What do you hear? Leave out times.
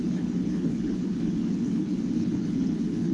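Steady low rumbling background noise.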